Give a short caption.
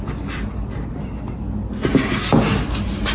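A cloth rubbing over a phone's screen protector, with several light knocks as the phone is shifted on the tabletop.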